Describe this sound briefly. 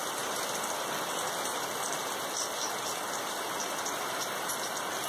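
Heavy rain falling steadily on garden leaves and a puddled yard.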